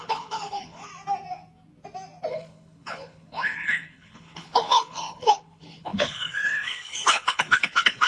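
A toddler laughing and giggling in repeated high-pitched bursts, then, after a cut, a quick run of short laughs.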